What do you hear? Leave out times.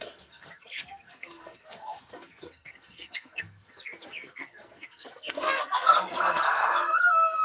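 A flock of young chickens clucking and calling continuously in many short notes.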